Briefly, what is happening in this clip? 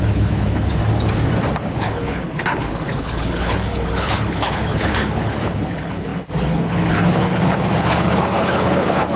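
Old 1950s Ford 4x4 pickup's engine pulling the truck up a rocky dirt trail, heard from inside the cab, with knocks and rattles from the truck bouncing over rocks.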